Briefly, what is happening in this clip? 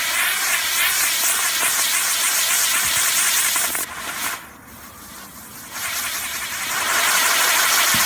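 Whizz wheel firework spinning, its fountains hissing loudly and steadily.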